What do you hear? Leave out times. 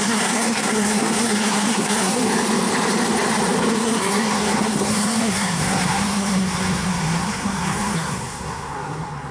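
Passenger train coaches rolling past close by.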